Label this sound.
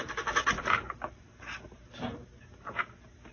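metal scraping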